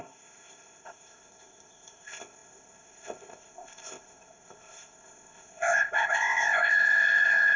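A rooster crows once, loud, about five and a half seconds in: a few broken notes, then one long held note for about a second and a half that drops at the end. Before it, soft irregular clicks of a curved sickle blade cutting leafy greens over a steel bowl.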